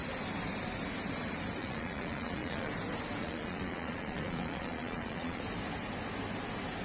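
Steady rush of water pouring out of a dam's sluice outlets, a constant even noise with no breaks.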